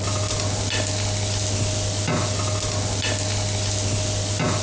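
A frying pan sizzling faintly, with a few sharp pops.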